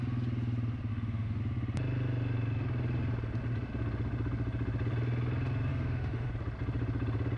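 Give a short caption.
ATV (quad bike) engine running steadily.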